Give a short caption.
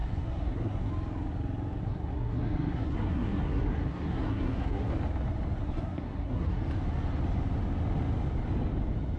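Motorcycle engine running steadily during a ride on a dirt path, with heavy low wind rumble on the camera's microphone.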